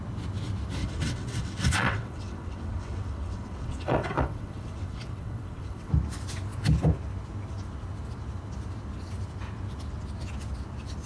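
Knife cutting through a raw onion onto a wooden cutting board, and onion slices being handled on it: a sharp knock about two seconds in is the loudest, followed by two pairs of softer knocks around four and a half and seven seconds in.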